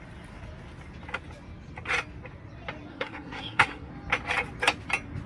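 Steel wire rod and a pipe lever clink and knock against a homemade angle-iron stirrup bender while rebar is bent. There are about seven sharp metallic clinks, spaced irregularly, the loudest about three and a half seconds in.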